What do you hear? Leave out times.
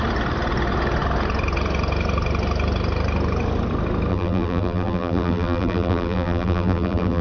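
Minneapolis-Moline tractor engine running steadily at idle.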